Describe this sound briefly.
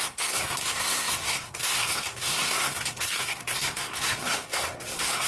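Aluminum foil crinkling and rustling in irregular crackles as hands press and crimp it down around the rim of a pan.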